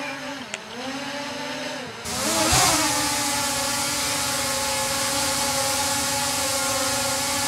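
Autel EVO Nano Plus mini quadcopter's motors and propellers whining as it climbs, the pitch dipping and recovering in the first few seconds, then settling into a steady multi-tone hover whine that grows louder a little over two seconds in.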